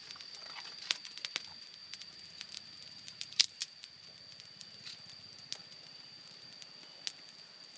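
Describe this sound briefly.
Small kindling fire of thin sticks crackling as it catches, with irregular sharp snaps, over a steady high insect drone.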